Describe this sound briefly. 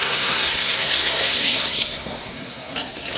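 Fried masala and vegetables sizzling in a clay pot.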